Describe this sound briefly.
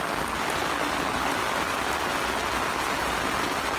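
Heavy rain falling steadily on standing floodwater and wet vegetation, an even, unbroken patter.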